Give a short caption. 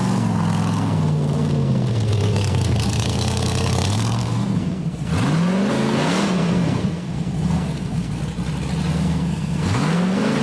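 Tube-chassis rock buggy engines revving up and down under load while climbing rocky ledges, the throttle worked on and off constantly.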